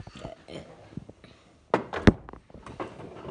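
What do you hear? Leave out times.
Knocking and scuffling of things being handled and moved about.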